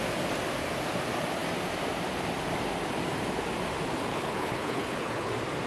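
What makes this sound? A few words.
stream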